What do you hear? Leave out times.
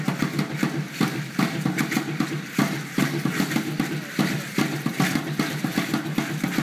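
Aztec dance drumbeat and the dancers' ayoyote seed-pod ankle rattles shaking with their stamping steps, a fast, even beat that keeps going steadily.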